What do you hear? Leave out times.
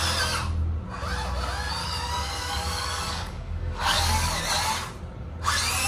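Electric motor and gearbox of an MN82 Pro RC crawler truck whining in about six short bursts of throttle, the pitch rising as each burst spins up.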